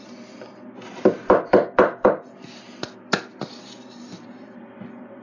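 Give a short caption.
Wood shavings being brushed and scraped off the bed of a CNC router.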